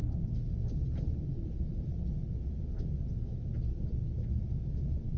Chuncheon Lake Ice Formation, Gangwon-do, South Korea - Chuncheon Lake Ice Formation
Chuncheon Lake Ice Formation. When the temperature suddenly fell in late January the Chuncheon Lake froze over entirely. The ice rapidly became thick enough for people to walk onto and start skating or ice fishing. Over the first few days the ice was forming rapidly and some incredible acoustic phenomena from the heaving and splitting of ice sheets could be heard echoing around the lake basin area.
23 January 2016, 13:00